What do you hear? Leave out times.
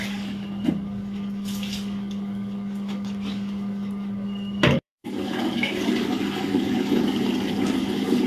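Water poured from a steel mug splashing steadily over a wet Labrador's coat and onto the tiled floor during its bath.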